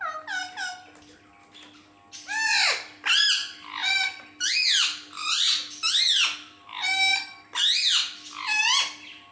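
Rose-ringed parakeet calling at its reflection in a mirror: a run of squawking calls, each rising then falling in pitch. They start short and quieter and become louder and spaced about a second apart from about two and a half seconds in.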